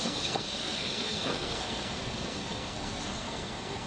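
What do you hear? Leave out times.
A steam locomotive letting off a strong hiss of steam as the train moves off.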